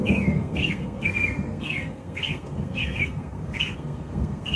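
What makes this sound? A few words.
bird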